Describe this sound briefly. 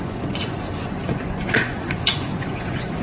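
Wet chewing of noodles, with about four sharp clicks of chopsticks against plastic food trays and a paper noodle cup.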